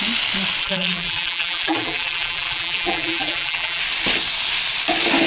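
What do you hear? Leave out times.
Eggplant and tomato-onion masala sizzling steadily in a metal frying pan while a steel spoon stirs it, clinking and scraping against the pan many times at irregular moments.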